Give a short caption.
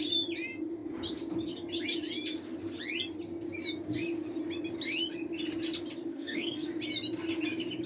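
Birds chirping in quick notes throughout, with wing flapping from a caged common blackbird at its bath, over a steady low hum.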